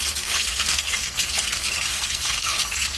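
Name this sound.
water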